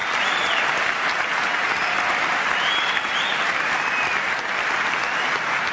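Large audience applauding steadily, with a few short whistles over the clapping.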